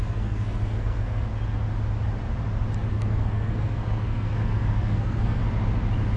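Norfolk Southern diesel freight locomotive approaching along the track, its engine a steady low drone under a hiss of rolling noise.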